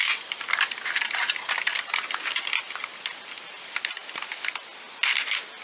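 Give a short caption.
Plastic snaps and clacks of a LEGO rubber-band gun's brick mechanism being worked by hand.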